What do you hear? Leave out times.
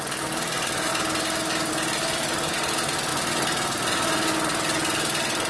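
HighTex MLK600 programmable bar-tacking sewing machine running its automatic sewing cycle, stitching a box W pattern through heavy strap webbing with a steady, rapid mechanical clatter.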